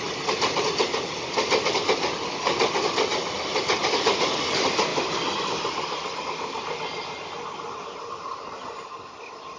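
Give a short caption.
Indian express train passing at speed.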